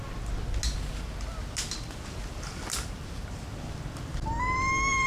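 A monkey gives one drawn-out call of about a second near the end: a short rise, then a steady high note. Three sharp clicks come before it, about a second apart.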